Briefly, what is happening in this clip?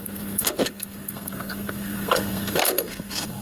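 Steel lathe chucks and a chuck key being handled: scattered metal clinks and knocks as the jaws are worked by hand.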